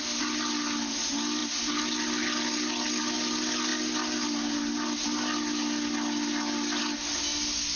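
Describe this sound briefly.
Norfolk & Western 611, a J-class 4-8-4 steam locomotive, approaching with a steady hiss of steam.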